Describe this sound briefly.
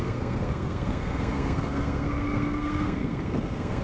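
Honda CB300's single-cylinder engine pulling the motorcycle along.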